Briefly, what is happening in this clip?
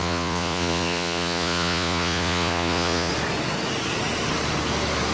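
Radio-controlled stock-class trucks racing on an indoor dirt track: a steady wash of small motors and tyres on the dirt over a constant low hum, broken by several sharp knocks.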